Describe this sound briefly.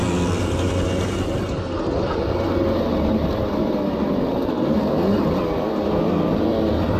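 Small two-stroke moped engine running hard in a dirt-track race, its pitch rising and falling with the throttle, with other mopeds running close by.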